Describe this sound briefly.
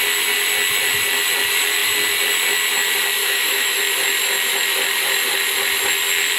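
Reciprocating saw (Sawzall) running steadily as its blade trims the uneven top of a wooden deck post flat.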